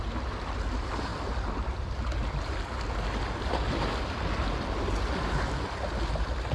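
Sea water washing and splashing against a rocky shore, a steady rushing sound.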